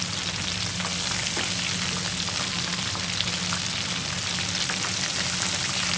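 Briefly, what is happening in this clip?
King shrimp frying in hot oil: a steady sizzle with dense fine crackling.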